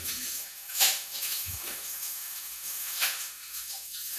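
Shower water spraying steadily onto a person's head and face, a continuous hiss with a couple of sharper, louder splashes.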